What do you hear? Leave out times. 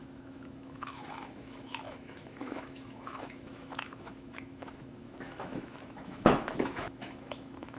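Close-up biting and chewing of crispy Wingstop fried chicken wings: scattered crunches throughout.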